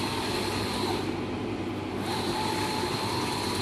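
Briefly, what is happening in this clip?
Large-format banner printer printing.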